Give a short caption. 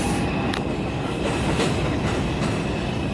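New York City subway R142 train running along the platform of an elevated station: a loud steady rumble and clatter of steel wheels on rail.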